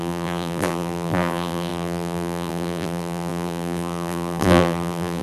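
A single loud sharp thump about three-quarters of the way through, with a couple of faint knocks before it, over a low steady background.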